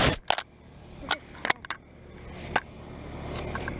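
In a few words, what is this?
heat pump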